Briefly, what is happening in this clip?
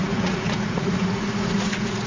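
Steady low machine hum and hiss of a busy street-food kitchen, with a few light clicks of metal tongs and utensils.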